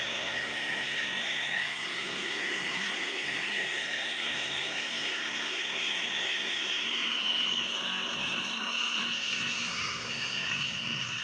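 Handheld corded electric drill spinning a round pad against a plastic car headlight lens: a steady high motor whine whose pitch drifts a little.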